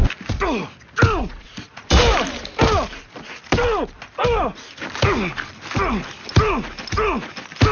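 A man grunting over and over, each short grunt starting with a thud and sliding down in pitch. They repeat at an even pace of about one every three-quarters of a second, a dozen or so in all.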